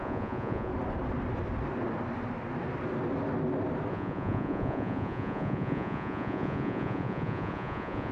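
Jet noise from a Mitsubishi (Bombardier) CRJ-900's two rear-mounted General Electric CF34 turbofans in the climb after takeoff: a loud, steady roar with a humming tone that drifts slowly lower as the jet moves away.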